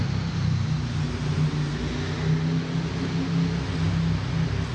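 Loud, steady hum of a motor vehicle's engine running, with a hiss over it.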